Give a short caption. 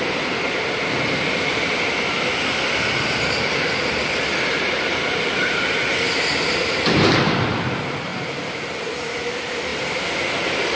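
Electric go-karts running laps on an indoor concrete track: a steady whine of motors and tyres, echoing in the hall.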